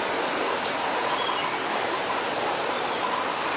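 Steady background hiss with short, very high-pitched chirps repeating irregularly about every half second.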